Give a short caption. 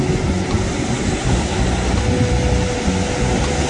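Steady rumble of surf and wind on the microphone, loudest in the low range and even throughout.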